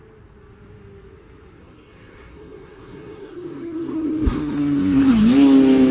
Scarborough UK - Scarborough Road Races 2017 ... classic superbikes ...
Cock o' the North Road Races ... Oliver's Mount ... Classic Racing Machines practice ...